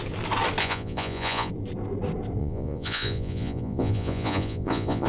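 Metal spoon and wooden spatula knocking and scraping against an aluminium kadai as the liquid in it is stirred. One sharp, ringing metal clink about two and a half seconds in.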